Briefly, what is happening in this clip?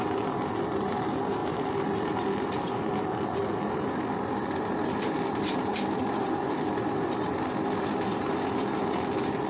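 Handheld gas torch burning steadily, a constant hissing flame directed into a steel crucible to melt silver scrap.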